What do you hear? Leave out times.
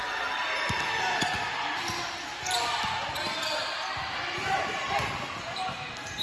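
A basketball being dribbled on a gym court, with sneaker squeaks and the voices of players and spectators echoing in the large hall.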